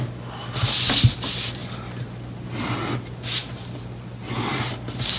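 Pen drawing straight lines on paper: several faint scratchy strokes, the loudest about half a second in and a longer one around four and a half seconds in, over a low steady hum.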